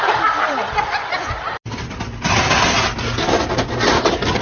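A person laughing and chuckling, cut off abruptly a little under two seconds in. Then a noisier recording with a steady low rumble and voices.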